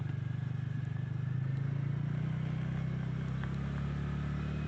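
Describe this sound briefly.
Motorcycle engine running while riding along a rough path, first a low steady pulsing.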